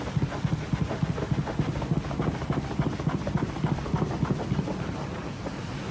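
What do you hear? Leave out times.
Pressure-washer jet spraying the steel rear panel and mud flap of a cargo truck, a loud rushing spray with rapid pulsing.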